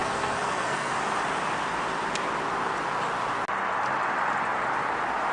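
Steady street traffic noise with a car engine running under it as a Mercedes-AMG GT R drives off. The sound drops out for an instant about three and a half seconds in.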